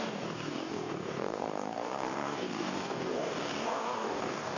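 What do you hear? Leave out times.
Several off-road dirt bike engines revving as riders pass along a trail one after another, the engine pitch climbing and falling with each throttle change.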